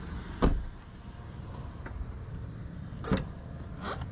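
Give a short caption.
Steady low rumble of wind and handling on the microphone, broken by sharp thumps.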